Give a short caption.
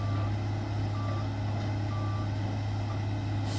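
Heavy diesel machinery of a bored-piling rig running steadily with a deep, even hum.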